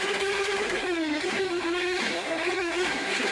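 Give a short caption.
Motorcycle engine running at steady revs.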